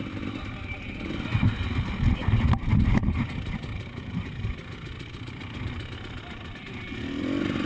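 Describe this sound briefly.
KTM enduro motorcycle engine revving in short bursts and easing off, with a few sharp knocks as the bike strikes the logs it is riding over.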